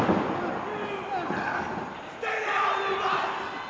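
Small crowd of spectators shouting and yelling during a pin attempt in a wrestling match, opening with a sharp smack. A single drawn-out yell starts a little over two seconds in.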